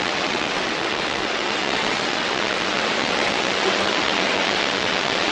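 Steady rush of ocean surf breaking on a rocky shore, an even roar with no distinct breaks.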